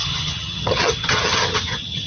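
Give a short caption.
Cement mortar being tipped and scraped out of a bucket onto a rubble-stone foundation wall.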